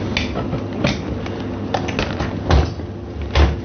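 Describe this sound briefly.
Flathead screwdriver prying at the plastic retaining clips of a dishwasher detergent dispenser as they are unclipped: a run of sharp plastic clicks and taps.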